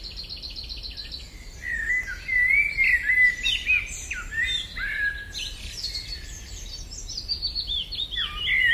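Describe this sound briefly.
Songbirds chirping and singing, with two rapid trills among the calls, over a steady low rumble.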